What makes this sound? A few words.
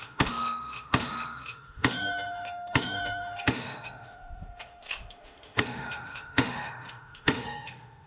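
gunshot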